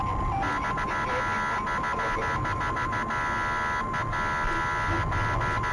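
Police siren holding a steady high tone, briefly dropping to a lower note near the start, over a loud rushing noise.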